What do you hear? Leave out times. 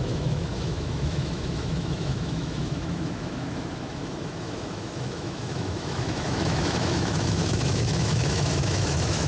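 Automatic conveyor car wash heard from inside the car.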